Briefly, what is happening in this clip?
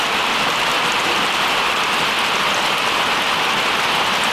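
Steady rain falling on the forest, an even hiss with no breaks.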